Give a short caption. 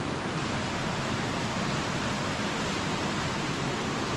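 Waterfall water rushing and splashing in a steady, unbroken wash of noise.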